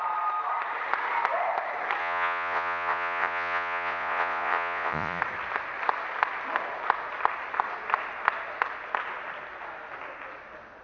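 Audience applauding, with a few cheers at the start; the clapping falls into a steady rhythmic clap of about three claps a second, then fades out near the end.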